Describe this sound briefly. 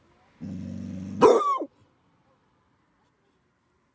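Large mastiff-type dog growling low in a car's back seat: five growls, three of them ending in a loud bark, and one more bark on its own.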